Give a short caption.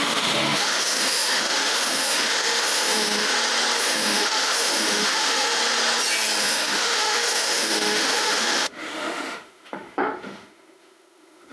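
Benchtop table saw running steadily and crosscutting fir boards on a crosscut sled.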